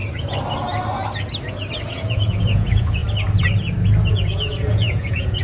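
Young chicks peeping continuously, many short, high, falling chirps overlapping one another. A low rumble joins underneath from about two seconds in.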